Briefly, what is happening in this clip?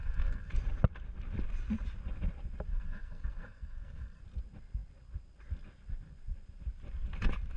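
Mountain bike rolling fast down a rough dirt singletrack: wind buffeting the camera microphone and a steady rumble from the tyres and frame, broken by frequent sharp knocks and rattles as the bike goes over roots and rocks.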